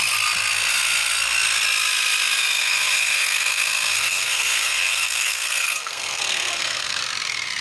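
A 4-amp mini circular saw with a 4-1/2 inch carbide-tipped blade runs under load, cutting across a wooden board with a steady high whine. About five and a half seconds in, the motor is let off and the blade winds down, its pitch falling.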